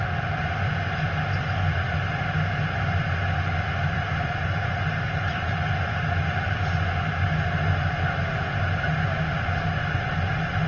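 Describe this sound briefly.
Steady flight-deck noise of an Airbus A321 in flight, a low even hum of airflow and engines.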